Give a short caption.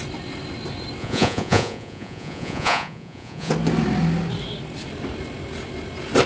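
Scattered knocks and clicks from work on the sheet-metal casing of a split air conditioner's outdoor unit, with a cordless drill-driver in use, over a steady low hum.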